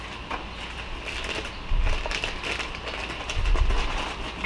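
Workbench handling sounds of transmission parts: scattered clicks and light clatter with rustling, broken by two dull low thuds about two seconds in and again near four seconds in.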